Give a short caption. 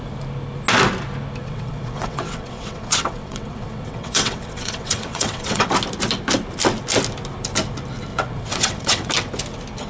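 Steel pry bar levering nailed boards off a wooden fence gate.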